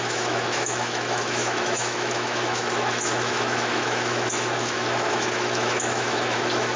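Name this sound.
spray paint can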